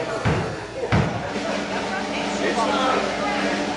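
Indistinct talking in a room, with two dull thumps about half a second and a second in, over a steady low hum.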